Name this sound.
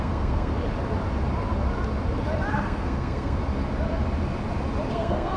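players' voices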